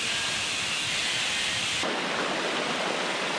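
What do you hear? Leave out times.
Steady rush of a tall waterfall pouring down a rock face.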